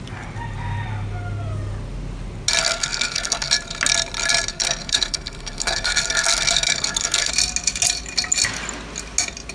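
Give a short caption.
Iced latte being made in a double-walled glass mug.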